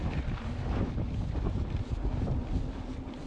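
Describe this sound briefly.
Wind buffeting the microphone as a YT Capra Elite full-suspension mountain bike rolls fast down a dirt singletrack, with tyre noise on the dirt and frequent knocks and rattles from the bike over bumps.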